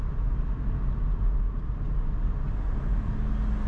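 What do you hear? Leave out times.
Road noise heard from inside a moving car.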